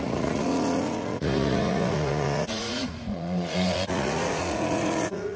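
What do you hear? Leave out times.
Car engines revving hard and accelerating, in a quick run of short clips of different cars spliced one after another, the engine pitch climbing and dropping with each throttle blip and shift.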